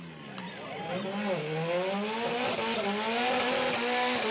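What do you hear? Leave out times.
Modified Toyota Corolla's engine revving hard and held high with repeated dips and climbs while its rear tyres spin and squeal in a burnout.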